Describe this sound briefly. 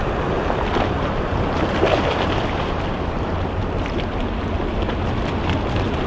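Steady wash of sea waves with wind rumbling on the microphone, and small splashes breaking through now and then; no distinct engine note.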